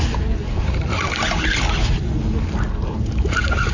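Water sloshing against a fishing platform over a low steady rumble, with a few light clicks about a second in, as a hooked fish is reeled up to the surface on a spinning reel.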